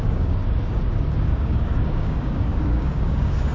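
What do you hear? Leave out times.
Steady low rumble of road traffic.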